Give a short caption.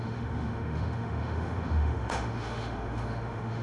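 Room ambience with no speech.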